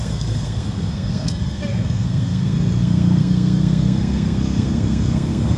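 Low, steady hum of a motor vehicle engine, growing louder about halfway through and then holding. A single brief tick comes about one and a half seconds in.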